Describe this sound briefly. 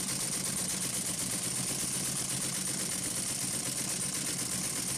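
Cornely FBN embroidery machine running steadily at speed, its needle clattering in a fast, even rhythm as it sews cord onto fabric.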